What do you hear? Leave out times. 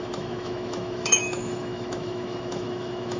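Metal lathe running with a steady hum.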